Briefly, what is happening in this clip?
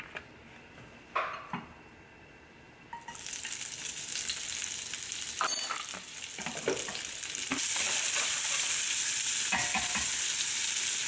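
Zucchini, bell peppers and egg sizzling in hot oil in a frying pan.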